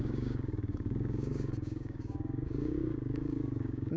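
Vento Screamer 250 motorcycle's liquid-cooled 250 cc engine running at low, steady revs while ridden off-road, its note rising briefly about three seconds in.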